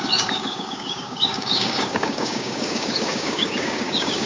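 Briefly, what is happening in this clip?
Small outboard motor idling with a fast, even putter, while birds chirp in the mangroves above it.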